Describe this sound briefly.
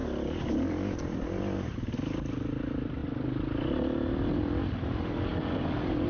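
Enduro dirt bike engine heard from on board while riding a rough trail, its revs rising and falling continuously with the throttle.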